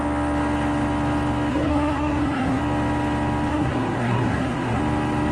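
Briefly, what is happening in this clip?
Towing motorboat's engine running loud and steady at constant speed, with the rush of water and wind under it.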